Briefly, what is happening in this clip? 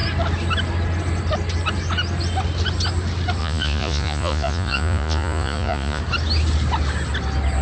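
Grey francolins giving many soft, short call notes, scattered and overlapping, over a steady low hum.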